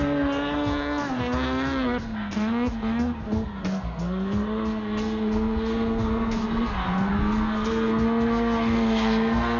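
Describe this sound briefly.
Carbureted, bridgeported 13B rotary engine in a Mazda Miata drifting, held at high revs with the pitch dropping and climbing again several times, over tyre squeal and skidding.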